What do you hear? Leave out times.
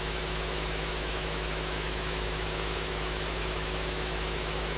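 Steady hiss with a faint, unchanging electrical hum, from the microphone and sound system.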